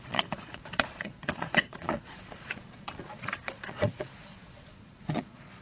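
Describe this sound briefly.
Irregular light knocks and clicks of things being handled, coming in clusters with short gaps between.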